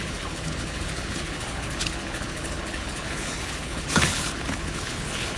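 Steady low room hum, with a brief rustle about three and a half seconds in as items are handled over a cardboard box lined with plastic bags.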